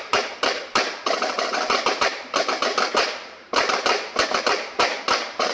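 Marching band snare drums playing a fast cadence of sharp, crackling strokes, with a short break about three seconds in.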